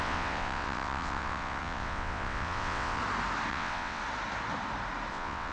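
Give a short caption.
Road traffic on a city street.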